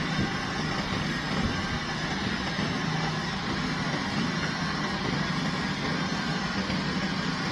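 Heavy machinery engine running steadily, most likely the crane holding the concrete bucket during the pour.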